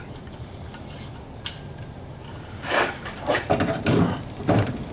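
Hand pop-rivet tool setting an aluminium pop rivet: a few squeezing strokes with metallic clicks, then one sharp snap near the end as the rivet sets and the mandrel breaks off.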